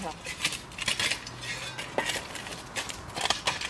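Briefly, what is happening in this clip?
A long bar scraping and knocking at the glowing opening at the base of a bloomery iron-smelting furnace, with hard clinks of charcoal and slag scattered throughout.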